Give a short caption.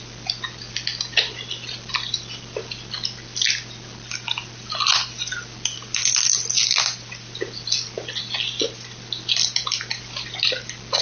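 Close-up bites and chewing of a crisp dried seaweed sheet.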